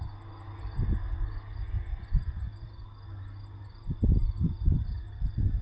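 Crickets chirping in a rapid, even series of short high pulses, about five a second. Low rumbling gusts of wind buffet the microphone, loudest about four to five seconds in.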